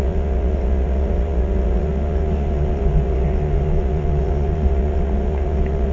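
Steady low hum with a few fixed tones over a low rumble: even room noise with no distinct sound events.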